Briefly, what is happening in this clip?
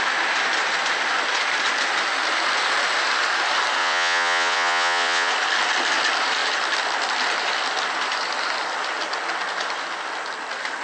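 Model train running around the track.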